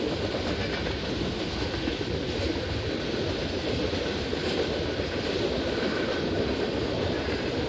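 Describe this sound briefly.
Freight cars of a Norfolk Southern manifest train roll past with steady wheel clatter and rail rumble.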